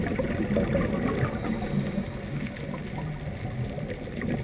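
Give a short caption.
Muffled underwater sound through a GoPro's waterproof housing on a scuba dive: a steady watery hiss with gurgling and a few sharp clicks.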